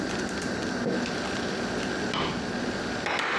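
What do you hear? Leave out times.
Clear plastic bag crinkling and rustling in irregular bursts as dry pasta noodles are shaken out of it into a pot of boiling soup.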